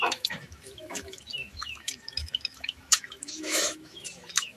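Wet squelching, clicking and dripping of a hand squeezing water-soaked rice against a steel bowl, with a short, denser wet burst about three and a half seconds in as a handful is eaten.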